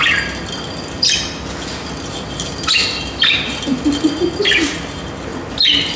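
Budgerigar giving short chirps, about six of them at irregular intervals over several seconds.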